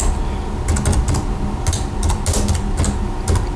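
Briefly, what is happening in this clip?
Typing on a computer keyboard.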